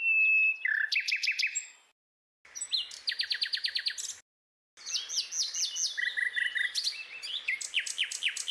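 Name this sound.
songbird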